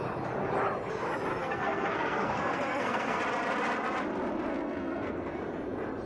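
Aircraft passing overhead: a steady rushing roar whose tone sweeps up and down as it goes by.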